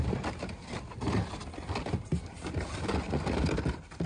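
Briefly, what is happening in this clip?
Blister-packed Hot Wheels toy cars clattering and rustling against each other as a hand rummages through a cardboard box of them: a quick run of irregular plastic clacks and knocks.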